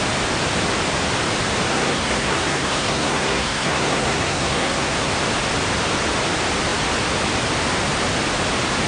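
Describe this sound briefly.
Loud, steady static hiss with nothing else in it, typical of a recording channel carrying no signal while the picture is a blank blue screen.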